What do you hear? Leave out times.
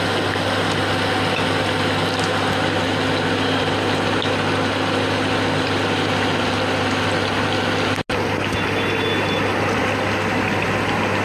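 Raw-banana koftas deep-frying in hot oil: a steady sizzle with scattered small pops and crackles.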